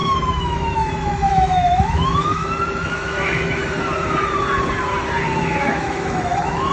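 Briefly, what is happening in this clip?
Emergency vehicle siren wailing.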